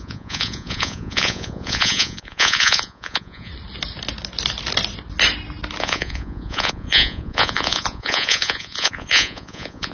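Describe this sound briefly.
Clear plastic packaging bags crinkling and rustling as they are handled and sealed, with sharp snaps and clicks scattered through.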